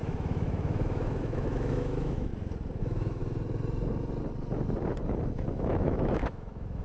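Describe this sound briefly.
Motorcycle engine running steadily while being ridden along a road, with wind noise on the rider's microphone.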